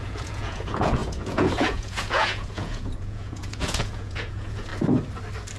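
German Shepherds panting, with a few short, louder sounds: a cluster about half a second in and single ones at about three and a half and four and a half seconds in.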